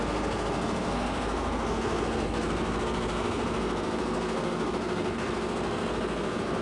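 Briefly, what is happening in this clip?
Loud machinery in a cricket bat workshop running steadily, a dense rattling machine noise with a constant hum that does not let up.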